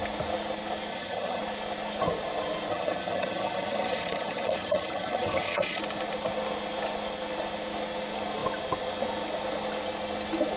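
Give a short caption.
Underwater sound around swimming dolphins.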